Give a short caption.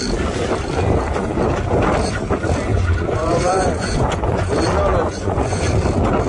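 Sportfishing boat's engine running under a steady wash of wind on the microphone and sea noise.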